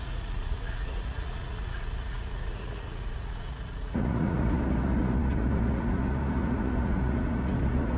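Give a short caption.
Mercedes-Benz test truck running at low speed on a test track, with a low steady engine hum. The sound changes abruptly several times as different shots are cut together, and a high hiss comes and goes between shots.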